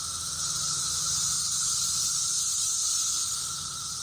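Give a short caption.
Brood X periodical cicadas in full chorus.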